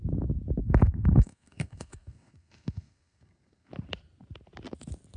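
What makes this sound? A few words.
door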